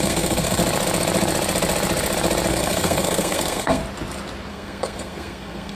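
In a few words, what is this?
sewing machine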